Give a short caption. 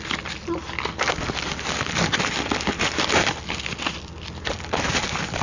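Plastic bubble-wrap packaging crinkling and rustling as it is unwrapped by hand, with a few sharper crackles.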